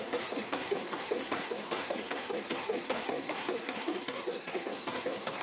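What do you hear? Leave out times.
Kromhout 2H3 marine diesel engine running steadily, with a rapid, even knocking beat.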